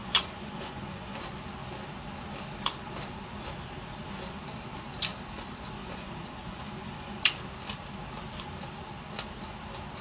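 Close-up mouth sounds of someone chewing mango: a few sharp wet clicks and crunches about two to three seconds apart, over a steady low room hum.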